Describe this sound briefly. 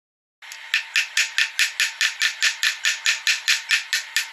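A small steel-headed hammer tapping a pin in a silver chain link on a steel bench block.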